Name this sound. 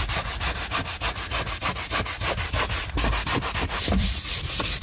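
scrub brush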